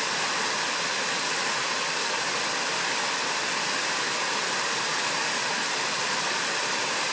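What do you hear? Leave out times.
Steady rushing noise of running water, unchanging throughout.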